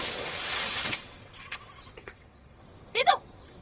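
A crash of straw and debris, loud at the onset and dying away over about a second. About three seconds in comes a single short vocal cry.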